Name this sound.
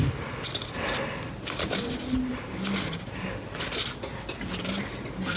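trading cards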